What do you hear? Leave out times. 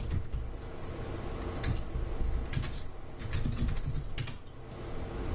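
Typing on a computer keyboard: quick runs of keystrokes with short pauses between them, over a faint steady hum.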